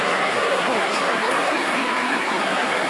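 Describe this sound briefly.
Shallow river water running over rocks: a steady rushing.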